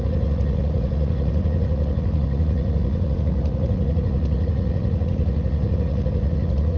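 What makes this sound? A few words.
boat engine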